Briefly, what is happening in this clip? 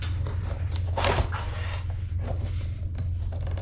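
Cardboard and plastic blister packaging being torn open and crinkled by hand, in irregular rips and rustles, over a steady low hum.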